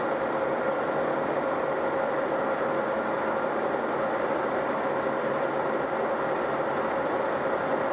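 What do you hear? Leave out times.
Milling machine end mill cutting into a metal brake caliper mount under automatic power feed: a loud, steady machining din with a constant hum from the spindle drive and a few sharp ticks.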